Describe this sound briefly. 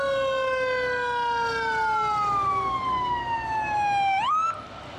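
A fire engine's siren sounds a wail.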